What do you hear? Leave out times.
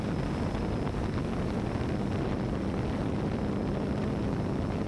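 3DR Solo quadcopter in flight, heard through its onboard GoPro: the rotors hum steadily under loud wind rush on the microphone.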